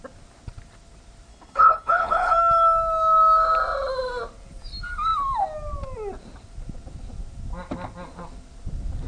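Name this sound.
rooster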